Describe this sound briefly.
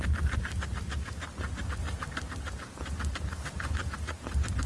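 A skinny pig (hairless guinea pig) chewing a juicy cherry tomato: rapid, moist clicking and munching that runs on steadily.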